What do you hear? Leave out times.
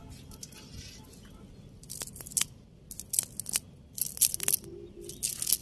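Nylon fishing net being pulled and picked through by hand on grass.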